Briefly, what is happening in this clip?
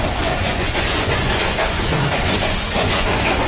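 Passenger train running at speed, heard in the vestibule by the carriage door: a loud, steady rumble and rush with faint clatter from the wheels on the rails.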